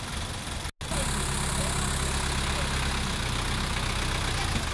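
Sonalika tractor's diesel engine running under load as it drives through deep mud. The sound cuts out briefly about a second in, then returns louder and steady before easing near the end.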